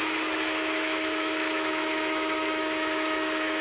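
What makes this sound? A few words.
blender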